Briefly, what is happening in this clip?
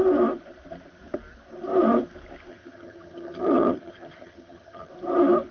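Wooden river boat being rowed.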